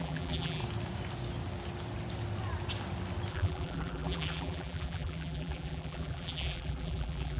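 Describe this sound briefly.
Light freezing drizzle pattering and dripping outdoors, with scattered faint high ticks over a steady low hum.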